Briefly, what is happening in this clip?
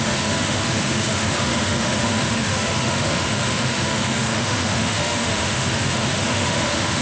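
Cut red potatoes frying in hot oil in a skillet, a loud, steady sizzling hiss.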